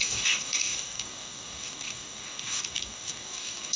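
Small flat screwdriver prying at the retaining clip on a copier drum's shaft: a few light scraping clicks in the first second, a soft scrape later, and one sharp click just before the end.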